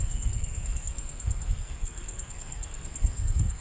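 Insects trilling steadily in a rapid, high-pitched pulse, with a short break near the middle, over an uneven low rumble.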